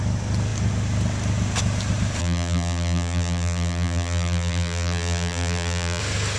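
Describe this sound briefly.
Honda Del Sol's swapped-in K20Z1 2.0-litre four-cylinder running steadily through a Skunk2 MegaPower R exhaust, heard at the tailpipe.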